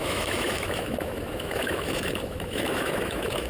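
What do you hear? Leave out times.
River water lapping and gurgling close by, a steady rushing wash with scattered small splashes and clicks throughout.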